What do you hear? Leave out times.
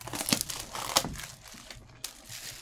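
Plastic shrink wrap being slit, torn and crinkled off a sealed trading card box, in irregular bursts of tearing and rustling.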